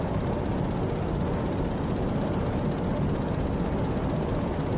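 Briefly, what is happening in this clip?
Diesel U-boat engine room: the submarine's diesel engines running with a steady, loud drone.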